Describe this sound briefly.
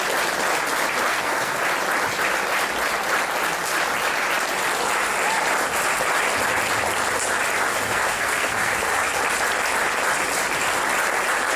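Audience applauding.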